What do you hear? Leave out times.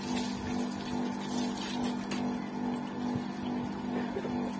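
Electric water pump humming with a slight regular pulse while water rushes from a garden hose.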